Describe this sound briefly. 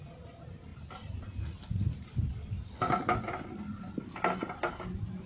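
Eggs being swished around by hand in water in an aluminium basin: water sloshing, with irregular clinks and knocks of eggshells against each other and the metal pot.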